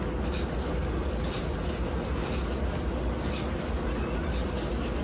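Soft scratching and rubbing of cotton yarn being pulled through and over a metal crochet hook as stitches are worked, with faint small ticks, over a steady low hum.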